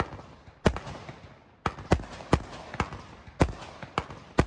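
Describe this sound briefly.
Multi-shot fireworks barrage bursting in the air.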